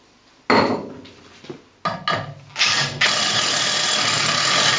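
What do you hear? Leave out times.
Two short sprays of cutting lubricant.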